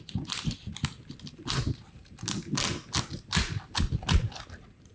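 Heavy cleaver chopping through a spiny lobster's hard shell on a wooden cutting board: a quick, irregular run of sharp cracks and knocks, about a dozen strikes, that stops just before the end.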